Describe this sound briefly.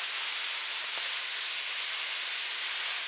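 Maltese firework wheel (ġigġifogu) burning and spinning, its fountain drivers giving a loud, continuous hiss of spraying sparks.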